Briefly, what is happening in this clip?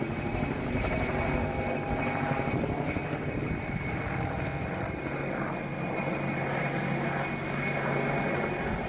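Mil Mi-2 helicopter flying overhead: a rapid, steady chop from its main rotor over a constant high whine from its twin turboshaft engines.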